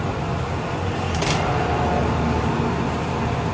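Steady background hum of room noise, with a brief rustle about a second in.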